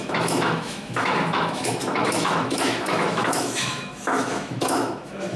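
Steel scissors snipping stiff green insulating paper into short pieces: a run of crisp cuts, about two a second, over a faint steady hum.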